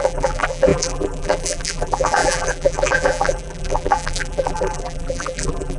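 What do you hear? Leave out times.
Close-miked eating sounds of a person eating ramen noodles: chewing, slurping and small clicks of a wooden spoon against a stainless steel pot.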